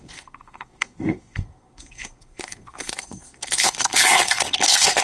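Foil wrapper of a Pokémon TCG booster pack crinkling and tearing as it is ripped open: a loud, dense crackle from about three and a half seconds in. Before it come soft clicks and slides of trading cards being flipped.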